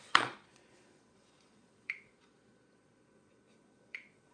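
A sharp knock from the cardboard phone box being handled, then two short high beeps about two seconds apart, the touchscreen tap sounds of an LG V10 smartphone as its setup screens are tapped.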